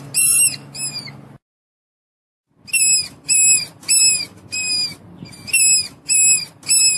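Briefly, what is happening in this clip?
Mouse squeaking.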